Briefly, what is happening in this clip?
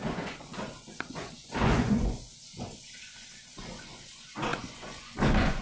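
Room sounds of household knocks and thuds.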